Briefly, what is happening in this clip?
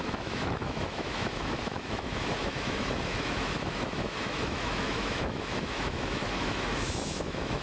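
Passenger coach of a diesel-hauled train running at speed, heard from its open window: steady wheel and rail rumble with wind rush.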